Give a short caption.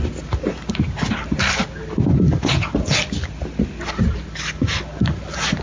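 Yorkshire terrier playing tug of war with a plush toy.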